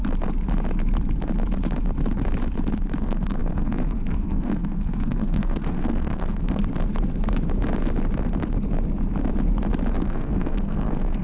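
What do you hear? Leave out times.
Mountain bike rolling over a gravel track: a steady rumble of tyres on loose stones with constant crunches and jolts, and wind buffeting the microphone.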